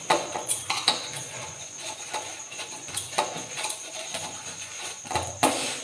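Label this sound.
food handling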